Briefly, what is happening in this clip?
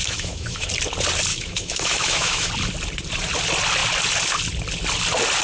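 Creek water splashing and sloshing in irregular bursts as sticks and mud are raked out of a beaver dam.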